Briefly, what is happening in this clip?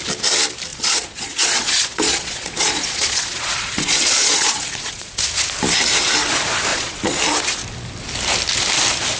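Drawknife shaving bark off a freshly felled log: repeated scraping strokes as the blade is pulled along the trunk, with bark strips tearing away.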